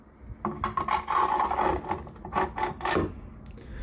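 Plastic parts of a model wind turbine's hub and blades rubbing and clicking together as they are handled: a dense run of scraping and clicks starting about half a second in and lasting about two and a half seconds.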